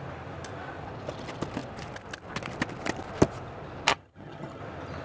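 A cardboard home-theater carton being handled and opened: a run of scattered clicks and knocks, with a few sharper ones about three to four seconds in, over a steady low hiss.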